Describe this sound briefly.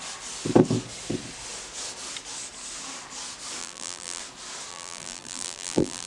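A whiteboard eraser rubbing back and forth across a whiteboard as writing is wiped off, a soft scraping in quick strokes.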